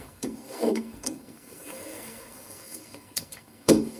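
A 5-inch razor-blade scraper scraping wet window glass, with a soft scraping sound in the middle and a few sharp knocks as the blade meets the frame, the loudest near the end.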